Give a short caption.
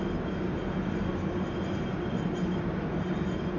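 New York City subway shuttle car standing still, its onboard equipment giving a steady low hum with a faint high whine over it.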